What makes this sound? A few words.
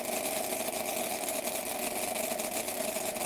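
model engine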